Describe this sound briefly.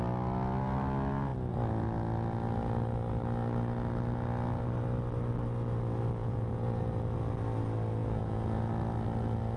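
Motorcycle engine running while riding, at a steady pitch for long stretches.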